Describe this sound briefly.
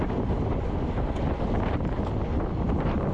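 Steady, loud wind buffeting on the microphone, heaviest as a low rumble, from riding a bicycle at racing speed.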